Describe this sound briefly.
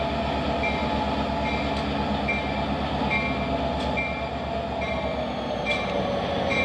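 NYS&W diesel freight train rolling past at low speed in street running.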